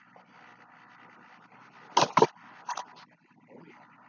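Two quick pairs of short, sharp taps: one just after two seconds in, a fainter one about a second later, over faint room tone.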